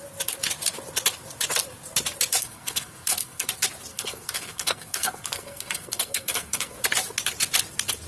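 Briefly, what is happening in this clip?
Ratchet wrench clicking in quick runs as the camshaft cap nuts on an Alfa Romeo twin-cam head are tightened down.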